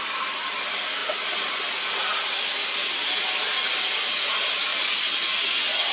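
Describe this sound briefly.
Model trains running on a layout's tracks: a steady hiss and whir of small wheels and motors.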